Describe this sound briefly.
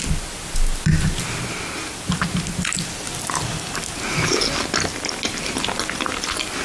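Close-miked chewing and wet mouth sounds of someone eating soft lasagna. Irregular sharp clicks and taps come through, some from the metal fork scraping and tapping the plate as a piece is cut.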